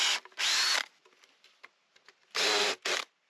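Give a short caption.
Makita cordless drill-driver running in several short trigger bursts into a wooden board.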